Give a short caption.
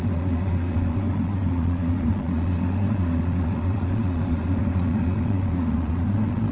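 Komatsu PC200 LC excavator's diesel engine running steadily under load.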